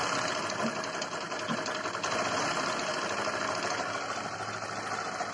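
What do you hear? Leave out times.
Bajaj Discover 100's single-cylinder four-stroke engine starting and running with a loud clattering rattle. The rattle comes from a broken timing chain tensioner and a worn-out timing chain.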